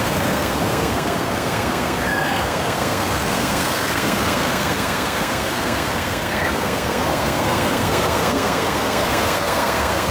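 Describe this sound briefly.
Surf breaking and washing up a sandy beach in a steady, continuous rush, with faint voices of bathers now and then.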